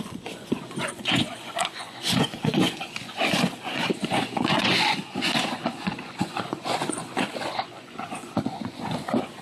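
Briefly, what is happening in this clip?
Rottweiler chewing and tearing a cardboard box: irregular crunching, ripping and knocking of cardboard in the dog's jaws and under its paws, with short pauses.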